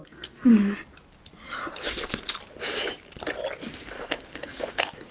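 Two people biting into and chewing large, juicy steamed Nepali momos: a brief hum near the start, then a dense run of short smacking, squelching mouth clicks.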